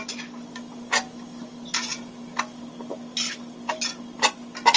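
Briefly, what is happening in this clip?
A metal ladle clinking and scraping against a metal wok as chicken pieces are stirred and turned in their juices, in irregular knocks over a steady low hum.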